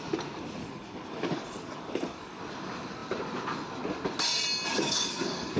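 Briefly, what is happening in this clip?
Passenger train running on the rails, heard beside the coaches: a steady rumble with frequent rail-joint clicks and some wheel squeal.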